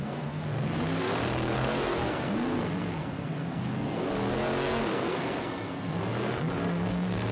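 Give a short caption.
Monster truck engine running at a steady idle.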